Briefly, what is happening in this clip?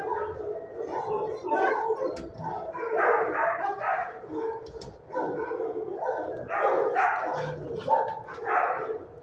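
Shelter dogs barking over and over, in quick runs of several barks with short pauses between them.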